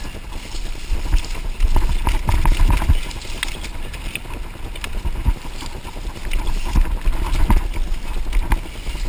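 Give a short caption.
Mountain bike jolting over a rough, overgrown single-track trail, its frame and parts rattling with irregular sharp knocks over a low, steady rumble.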